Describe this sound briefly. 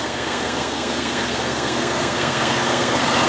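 Diesel push-pull commuter train passing beneath and pulling away.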